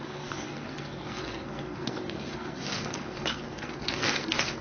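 Chewing and mouth sounds of people eating pastrami sandwiches: scattered soft smacks and clicks, over a steady low hum.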